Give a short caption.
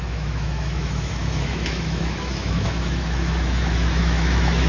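Street traffic.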